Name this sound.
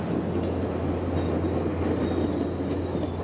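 commuter train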